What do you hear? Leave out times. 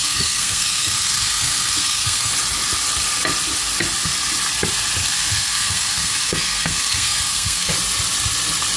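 Chopped onion sizzling steadily as it fries in a frying pan, stirred with a wooden spoon that knocks against the pan every so often.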